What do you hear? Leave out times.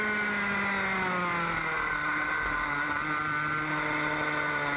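A TAG 125cc two-stroke kart engine, recorded on board, running at high revs. Its pitch drops and climbs back several times as the kart slows and accelerates through the lap.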